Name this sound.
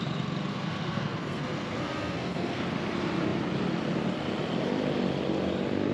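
motorcycle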